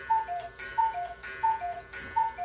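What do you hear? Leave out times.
Schneider cuckoo clock striking eight o'clock.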